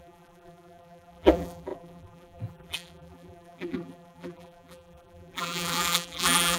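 A single knock about one and a half seconds in and a few light clicks. Then, about five and a half seconds in, a DeWalt cordless drill starts up and runs steadily with a high whine as its bit bores into a bengkirai hardwood board.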